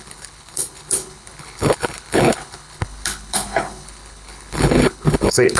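AC contactor pulling in with one sharp clack about three seconds in as the start push button is pressed, starting the control circuit. A faint low hum stays on after it, and two lighter clicks come about a second in.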